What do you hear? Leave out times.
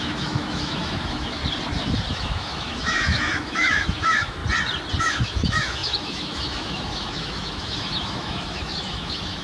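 A bird calls in runs of short repeated notes, three runs in all.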